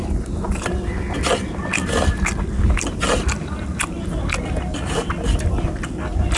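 Close-miked chewing and wet mouth clicks of someone eating a handful of rice and fish curry, with fingers scraping and pressing rice against a metal plate. Many short, sharp clicks throughout.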